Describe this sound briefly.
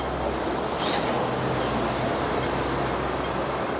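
Traffic noise.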